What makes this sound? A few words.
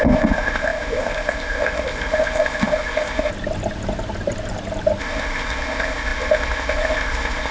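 pond water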